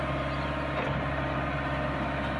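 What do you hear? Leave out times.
A heavy diesel machine engine running steadily.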